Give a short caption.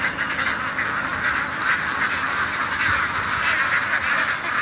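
A large flock of domestic ducks quacking together in a faint, continuous, dense chatter.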